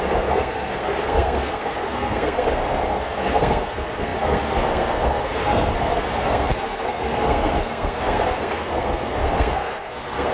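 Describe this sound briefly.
Passenger train running along the track, heard from inside the carriage: a steady rumble and rush of wheels on rails.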